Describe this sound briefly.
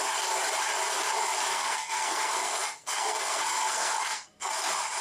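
Comandante C60 Baracuda hand grinder crushing whole coffee beans as its crank is turned.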